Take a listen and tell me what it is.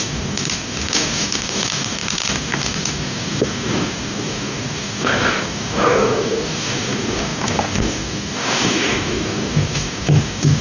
Content warning
breath, inhale, smoke, smoking